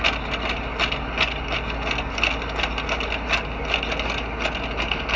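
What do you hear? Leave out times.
Boston Dynamics Spot robot dog walking over dry grassy ground.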